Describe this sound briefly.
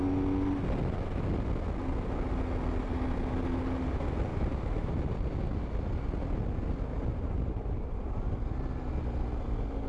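BMW R1250 GS Adventure's boxer-twin engine accelerating hard.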